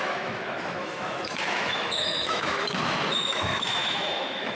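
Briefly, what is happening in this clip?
Badminton play in a large echoing hall.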